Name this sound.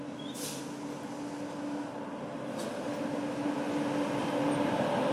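train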